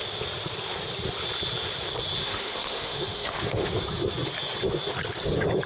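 Water splashing and sloshing from feet kicking in the sea behind an inflatable lilo, over a steady hiss of wind on the microphone. The splashes come more often in the second half.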